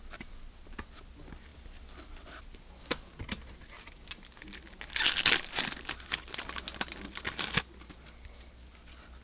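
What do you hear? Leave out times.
Yu-Gi-Oh! trading cards being handled and flipped through, with small clicks and slides of card against card.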